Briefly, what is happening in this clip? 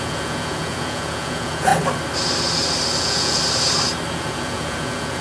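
Hardinge HLV CNC lathe running a taper turning cycle on a rifle barrel.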